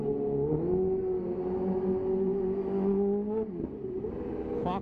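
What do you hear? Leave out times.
Kawasaki Ninja H2's supercharged inline-four engine pulling in gear at low speed.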